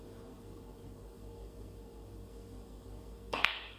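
Snooker cue tip striking the cue ball: one sharp click near the end, over a faint steady room hum.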